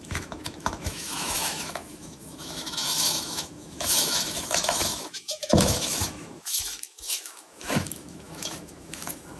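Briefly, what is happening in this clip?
Silicone spatula stirring sticky bread dough in a stainless steel bowl: irregular soft scrapes, squishes and taps against the steel.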